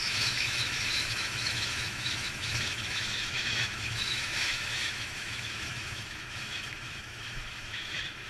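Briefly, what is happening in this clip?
Steady rushing hiss of something sliding fast over snow, with wind buffeting the camera microphone and a low rumble underneath.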